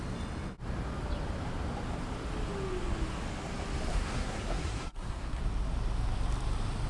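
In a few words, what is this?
traffic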